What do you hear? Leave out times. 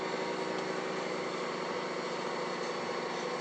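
Horizontal boring mill running steadily.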